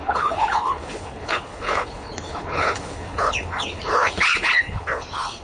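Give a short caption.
Australian magpies calling.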